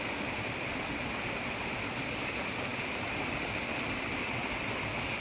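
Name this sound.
waterfall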